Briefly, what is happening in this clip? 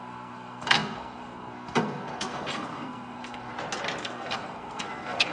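Automatic broom and mop handle plastic-cap assembly machine running: a steady motor hum with irregular clacks and knocks from its mechanism as the chain conveyor moves the wooden handles along.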